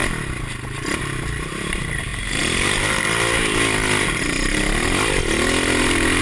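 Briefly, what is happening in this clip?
Pit bike's small single-cylinder four-stroke engine under way on a rough dirt trail, revving up and down, with clattering knocks from the bumpy ground.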